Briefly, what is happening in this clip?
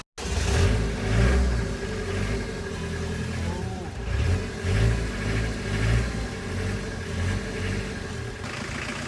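Diesel engine in a 1966 Ford Zephyr Mk3 pickup starting after its glow plugs have been heated.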